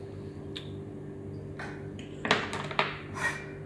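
Multimeter probe tips clicking and scraping on the conformal coating of an LED driver circuit board: one click about a second in, then a few short scratches in the second half, over a steady low electrical hum.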